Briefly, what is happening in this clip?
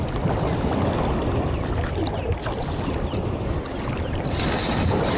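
Ocean surf washing onto the beach, a steady rushing hiss with wind on the microphone.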